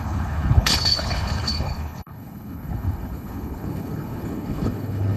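A sharp metal clink from a disc golf basket's chains and cage about half a second in, ringing briefly. Then, after a cut, a steady low outdoor rumble with a low hum that swells a little around four and a half seconds in.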